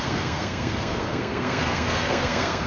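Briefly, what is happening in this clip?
Covered hopper cars of a Norfolk Southern freight train rolling past, steel wheels clicking over the rail joints in a continuous rumble. A few brief high-pitched wheel squeals come through.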